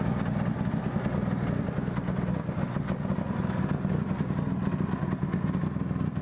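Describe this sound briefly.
Mitsubishi Lancer Evolution rally car's turbocharged four-cylinder engine running steadily at idle, a loud, deep exhaust rumble with rapid pulsing.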